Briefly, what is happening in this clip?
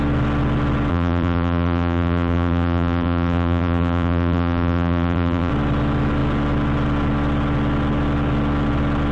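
Powered parachute's engine and propeller running steadily in level flight, loud and holding one unchanging pitch.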